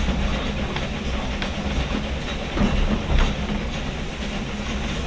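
Preserved railway carriage running along the line, heard from aboard: a steady low rumble of wheels on rails with occasional clicks over the rail joints.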